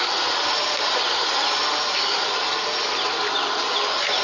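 Steady outdoor background noise, a continuous even hiss, with a faint click about a second in and another near the end.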